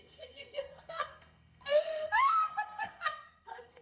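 People laughing, the laughter loudest from about two seconds in.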